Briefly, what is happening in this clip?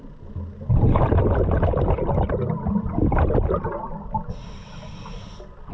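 A scuba diver breathing through a regulator: a short high hiss on each inhale.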